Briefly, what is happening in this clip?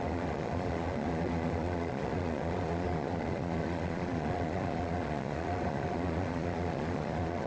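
Steady mechanical drone with a low hum and a constant high whine that fades and returns.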